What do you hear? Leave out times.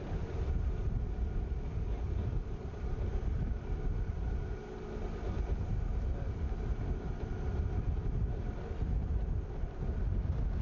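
Holden EH station wagon driving on a dirt road, a steady engine hum under wind buffeting the microphone.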